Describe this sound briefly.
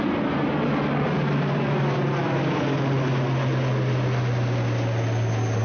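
ATR 72-600 twin turboprop airliner climbing out after take-off and passing overhead: a steady propeller drone with a low hum that sinks slightly in pitch as it goes by, and a high whine above.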